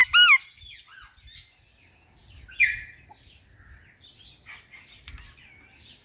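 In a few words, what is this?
parakeet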